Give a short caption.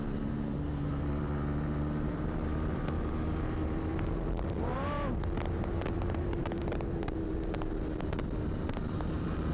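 Yamaha R15's 155 cc single-cylinder engine heard from on board while riding.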